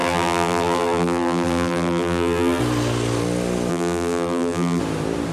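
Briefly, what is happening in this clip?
Tour bus's diesel engine passing close and pulling away.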